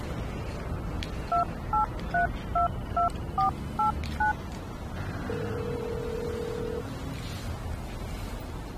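Cordless phone keypad dialing: eight quick two-note touch-tone beeps, one per key press. After it, a steady ringing tone sounds twice with a pause between, the number ringing with no answer.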